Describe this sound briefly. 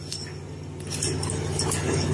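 Scattered sharp clicks and taps over a low steady hum.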